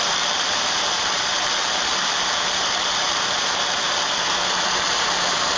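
Angle grinder running steadily at full speed, its disc cutting through a quartz glass heater tube from a microwave grill element: a loud, even whine.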